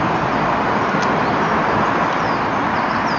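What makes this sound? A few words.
ambience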